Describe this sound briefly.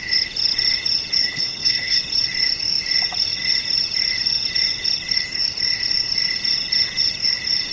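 Night insect chorus: several crickets trill steadily at different pitches.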